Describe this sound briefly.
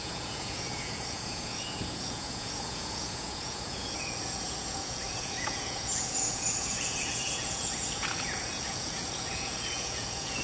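Outdoor ambience of insects, likely crickets.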